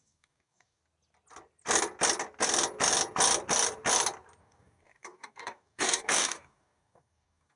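Manual bead breaker on a large tractor tyre being worked with its ratcheting lever: a quick run of about seven loud ratchet strokes, about three a second, then after a short pause a few more, as it presses the bead loose from the rim.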